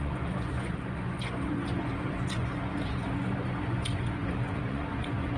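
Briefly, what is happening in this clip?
Close-up eating sounds: wet chewing and squishing as roast chicken is torn apart by hand and eaten, with a few short sharp clicks. A steady low hum runs underneath.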